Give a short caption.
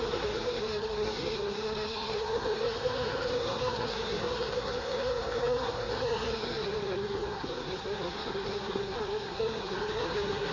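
The brushless motors and 5x4 props of a ZMR250 FPV racing quadcopter whining steadily in flight, picked up loud and close by the onboard camera, over a steady hiss. The pitch shifts a little up and down with the throttle.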